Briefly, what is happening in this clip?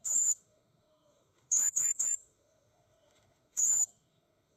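Male blue-crowned hanging parrot (serindit) calling.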